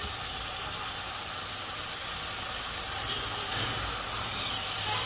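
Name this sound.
motorcycle engine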